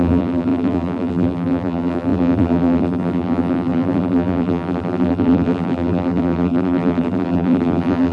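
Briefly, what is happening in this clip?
Steady road and engine noise heard inside a moving car's cabin.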